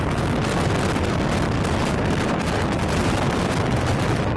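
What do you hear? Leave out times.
Steady, loud running noise of a moving train, with wind buffeting the microphone.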